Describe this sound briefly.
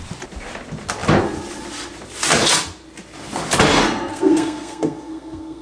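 Cardboard box being opened and its contents handled: a few separate rustling, scraping bursts of cardboard and packing.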